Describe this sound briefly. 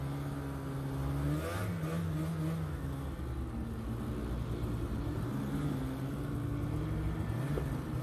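Snowmobile engine running as the sled rides along, its pitch rising and falling with the throttle.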